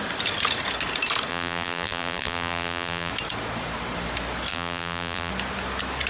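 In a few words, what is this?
tent poles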